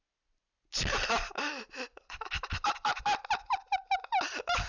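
A man breaking down in loud, helpless laughter, starting about a second in, in quick repeated pulses that go on to the end.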